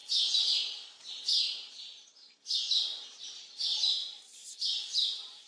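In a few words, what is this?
bird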